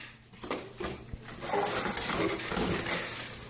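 A cardboard box being pushed and handled on a tile floor: scraping and rustling of cardboard, with a sharp knock a little before two and a half seconds in.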